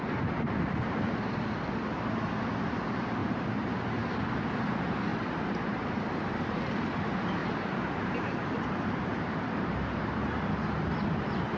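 Steady outdoor city background noise with distant road traffic, even and unbroken.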